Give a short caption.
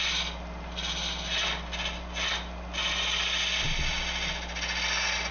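Small round-nose scraper cutting a spinning wooden bottle blank on a wood lathe.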